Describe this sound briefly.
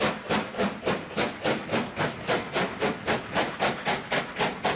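LMS Black 5 two-cylinder 4-6-0 steam locomotive accelerating away with a passenger train.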